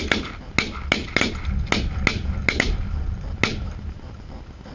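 A volley of about ten shotgun shots from several hunters firing at a flock overhead, irregularly spaced and sometimes overlapping, over about three and a half seconds, then the firing stops.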